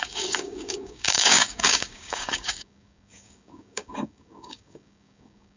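Hook-and-loop strap on a wrist blood pressure monitor's cuff ripping open and being pressed shut as the cuff is put on, loudest about one and a half seconds in, followed by a few faint small clicks.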